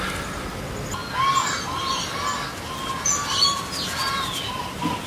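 Birds calling in the background: a run of short, repeated arched notes with higher chirps over them, starting about half a second in.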